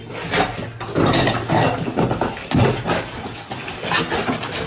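Irregular knocks, thuds and clatter of tools and parts being handled and taken out of a cardboard accessory box.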